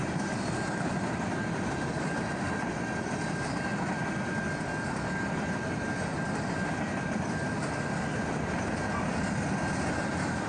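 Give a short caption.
Freight train cars rolling steadily past at close range: a loud, even rumble of steel wheels on the rails. A thin, steady high whine sits above it.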